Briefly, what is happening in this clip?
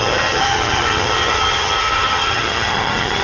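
E-flite SR120 micro electric RC helicopter flying: a steady, high-pitched whine of its small electric motors over the rotor buzz.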